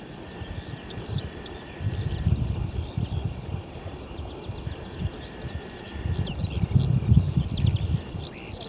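Wild birds singing and chirping, with a quick run of three sharp descending notes about half a second in and two more near the end, over a low gusty rumble of wind on the microphone.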